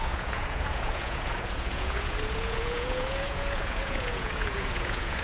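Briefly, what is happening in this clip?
Fountain water splashing steadily into a stone pool, a continuous even hiss.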